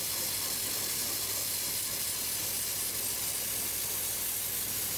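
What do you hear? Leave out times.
Dry ice blasting gun spraying against a car's underbody.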